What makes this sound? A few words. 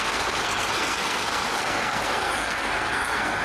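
road traffic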